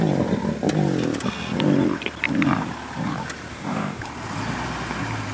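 Lion cubs growling at each other over a buffalo carcass: a string of low, rough growls as a cub guards its share of the meat.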